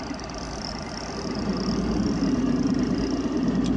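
Boat's outboard motor running steadily, its hum growing louder about one and a half seconds in.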